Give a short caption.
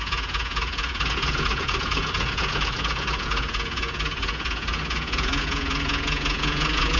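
Old tractor diesel engine running, heard from inside the cab.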